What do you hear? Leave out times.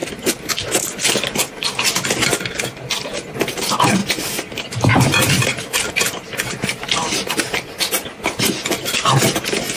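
Eating sounds as dumplings are bitten and chewed, with many quick small clicks and crackles from chopsticks and food being peeled, and a few louder short bursts.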